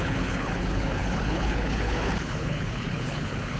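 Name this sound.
engine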